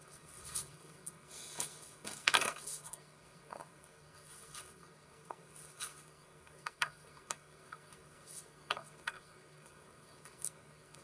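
Kitchen knife chopping green capsicum and scraping on a wooden chopping board: irregular light knocks and taps, with a louder scrape about two and a half seconds in.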